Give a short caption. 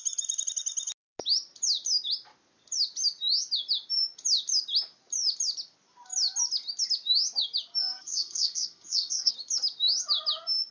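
Pleci (white-eye) singing.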